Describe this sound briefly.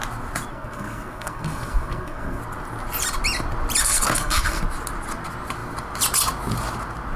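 Hands opening a 2011 Upper Deck Exquisite football hobby box and pulling out its cards: the box and cards rustle and scrape against each other.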